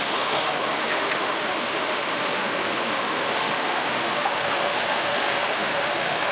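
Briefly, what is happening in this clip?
Chicken karahi gravy bubbling and sizzling hard in oil in a steel karahi over a high gas flame: a steady hiss, with a few short clicks.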